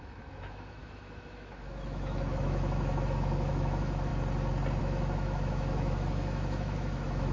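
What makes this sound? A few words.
diesel engine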